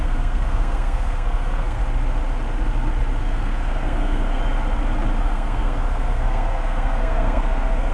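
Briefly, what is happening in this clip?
Car engine idling, heard from inside the cabin as a steady low hum.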